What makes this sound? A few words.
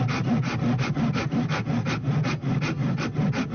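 wood scraping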